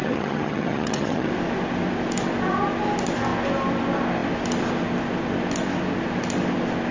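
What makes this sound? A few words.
computer mouse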